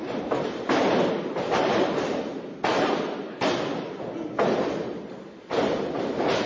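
Wrestlers' bodies and feet hitting the boards of a wrestling ring: a series of heavy thuds, about one a second, each ringing out briefly through the hall.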